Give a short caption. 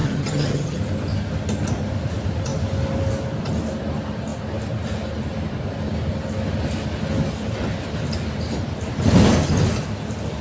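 Steady engine and road drone heard from inside a moving vehicle.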